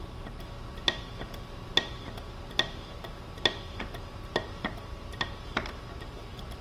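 Lever-action grease gun being pumped by hand, a sharp metallic click a little under once a second with fainter clicks between, as grease is forced through the hose to purge the line.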